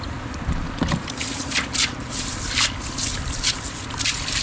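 Wet splashes and rustling in irregular bursts as fish are worked out of a cast net on a water-covered road, over a steady low rumble.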